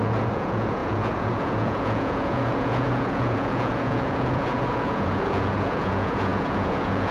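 Fortschritt E-516B combine harvester running in the field, a steady mechanical din of its engine and drives heard close up from underneath the machine.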